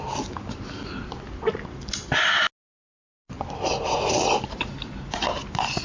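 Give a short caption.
Close-miked mouth sounds of a person eating soft KFC jelly and ice cream from a plastic spoon: irregular wet smacks, slurps and small clicks.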